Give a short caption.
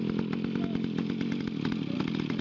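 Petrol two-stroke engine of a large radio-controlled model plane being hand-started: a few short sputtering bursts.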